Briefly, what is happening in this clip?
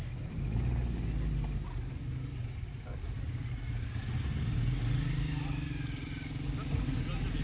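Busy street traffic heard from inside a slowly moving car: a steady low rumble of engines and road noise.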